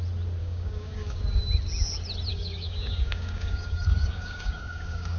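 Mason bees buzzing as they fly about the nest holes, the hum swelling and fading as they pass close. A bird chirps a quick series about two seconds in.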